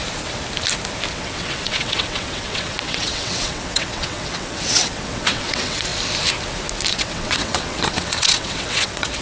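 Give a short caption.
A flat strap rustling and crinkling against rough pine bark as hands wrap and knot it, with scattered sharp crackles and clicks.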